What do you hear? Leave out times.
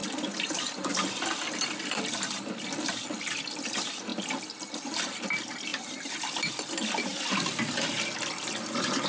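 Kitchen tap water running into a stainless steel sink while dishes are rinsed, with scattered clinks of crockery.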